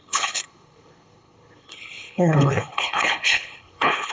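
Kitchen knife cutting the crusts off slices of white bread on a ceramic plate: one short scrape near the start, then several quick sawing strokes in the second half, with the blade scraping the plate.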